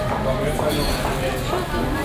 Bielefeld, Hauptbahnhof, main station. noisy atmosphere at MacDonalds, beeping sounds all over.
(tech note: Olympus LS5, OKM2+A3, binaural)